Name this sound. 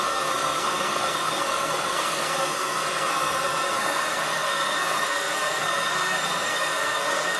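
charcoal lighter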